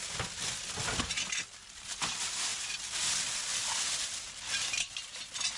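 Thin plastic shopping bag crinkling and rustling as hands rummage through it, with a few light knocks among the rustling.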